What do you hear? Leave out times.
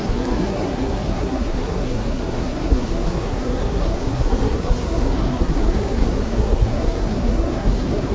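Ocean surf breaking steadily, with wind on the microphone.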